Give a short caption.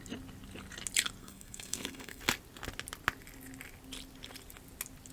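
Close-miked chewing and biting of seafood-boil shellfish meat.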